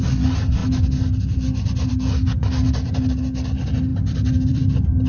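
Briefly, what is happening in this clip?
A pen scratching across paper in quick strokes, over a loud, low, steady hum.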